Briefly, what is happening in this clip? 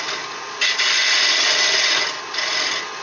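A gouge cutting the inside of a spinning she-oak bowl on a wood lathe, making a steady hiss as the shavings come off.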